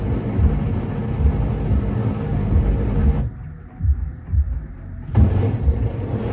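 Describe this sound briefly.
Samsung front-loading washing machine drum rumbling and humming as it speeds up from tumbling the wet load into a spin.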